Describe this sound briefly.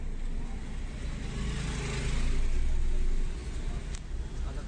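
Car engine idling, heard from inside the cabin, with street traffic outside.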